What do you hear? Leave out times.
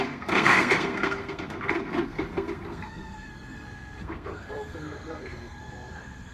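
Clanks and rattles of metal roll cages being handled on a truck's steel liftgate.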